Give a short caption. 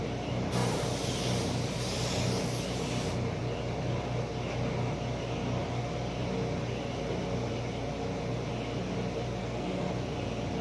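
Table saw motor running with a steady hum.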